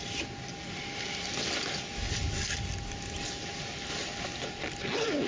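Rustling and handling of a fabric rod bag and fishing gear in grass, in short scattered bursts with light clicks. A brief wavering sound comes about five seconds in.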